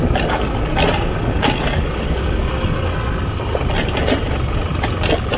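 Motor scooter running at riding speed, with a steady low rumble of wind and road noise on the microphone and a few short crackles.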